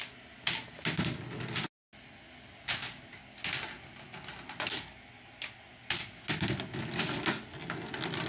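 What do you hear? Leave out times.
Plastic balls running through a K'nex ball machine: irregular sharp clacks as the balls drop and knock against the plastic track and pieces.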